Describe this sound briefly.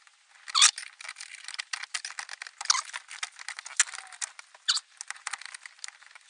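Insulated wires being pushed and bent into place inside a metal solar combiner box.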